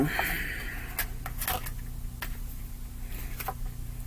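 Tarot cards being handled and laid down on a table: a few light clicks and taps, the loudest a sharp snap about one and a half seconds in.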